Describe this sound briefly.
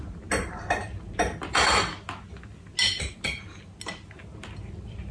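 Metal fork clinking and scraping on a ceramic plate: about a dozen irregular clinks and short scrapes.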